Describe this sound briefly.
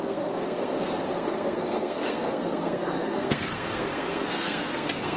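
Textile mill machinery running: a loud, steady din with many small clicks scattered through it.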